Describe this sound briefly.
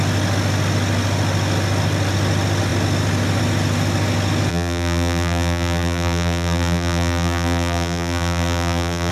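Engine of a portable band sawmill running steadily, with the saw not cutting: a constant low hum that does not change.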